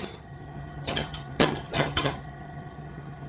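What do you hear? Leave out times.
Removed car parts from the hood latch delete, mostly metal brackets and bolts, thrown one at a time into a plastic trash can, each landing with a sharp clank or clatter. There are about seven hits.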